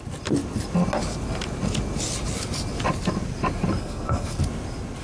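Small wooden toy figure and a cardboard pizza box being moved by hand along a wooden plank: scattered light knocks and scraping, with one sharper knock about four seconds in.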